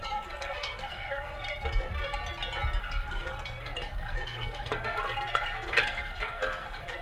Parc National des Pyrénées, France - Cowbells in the Pyrenees
Arrens-Marsous, France